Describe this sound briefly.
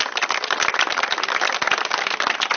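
A small crowd clapping.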